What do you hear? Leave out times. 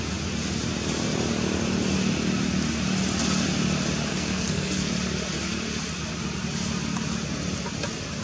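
Steady low hum of motor vehicle engines, like traffic running close by, swelling slightly mid-way.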